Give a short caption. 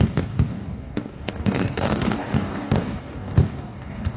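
Pirotecnia Alpujarreña aerial fireworks display: a dense, irregular run of shell bangs and crackle.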